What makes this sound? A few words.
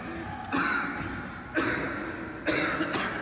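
cough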